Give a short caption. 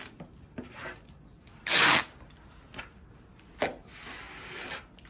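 Blue masking tape being worked onto a windsurf board.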